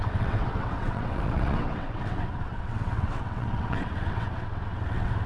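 CFMoto CLX 700's parallel-twin engine running steadily while riding, with a steady hiss of wind and road noise. It cuts off suddenly near the end.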